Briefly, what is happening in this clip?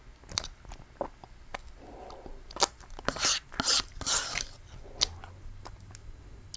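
Close-miked eating of ice cream with a plastic spoon: wet mouth sounds, lip smacks and chewing, in irregular clusters of small clicks.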